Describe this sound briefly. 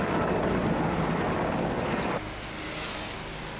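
Loud, steady rotor and turbine noise of an Erickson S-64 Air-Crane firefighting helicopter flying past.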